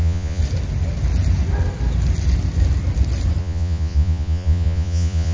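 Wind buffeting the microphone: a steady low rumble that swells and eases, with a faint hiss above it.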